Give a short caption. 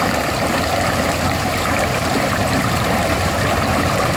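Shallow rocky creek running steadily, water trickling over stones and splashing down a plastic slide laid in the current.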